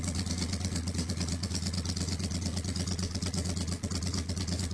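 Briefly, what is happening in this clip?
2005 Triumph America custom bobber's air-cooled parallel-twin engine idling steadily.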